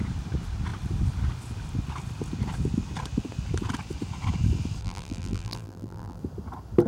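Hoofbeats of a Trakehner gelding cantering on grass turf, a continuous run of dull thuds. There is one louder thump near the end, where he jumps a fence.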